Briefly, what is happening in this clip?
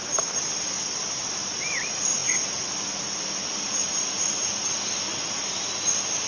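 Steady, high-pitched chorus of trilling insects in a summer field.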